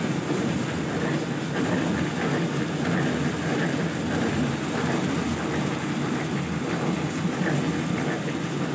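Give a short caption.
Paper plate lamination machine running steadily, its rollers turning and feeding film, giving a continuous mechanical running noise with a light clatter through it.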